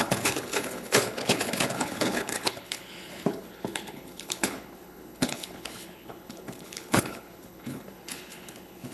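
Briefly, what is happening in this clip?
Scissors cutting through packing tape along the seams of a cardboard shipping box.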